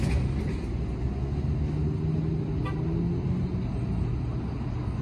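Low, steady rumble of city street traffic, with a vehicle engine's hum swelling and fading around the middle.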